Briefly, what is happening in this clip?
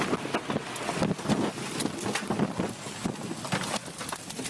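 Tornado wind and rain.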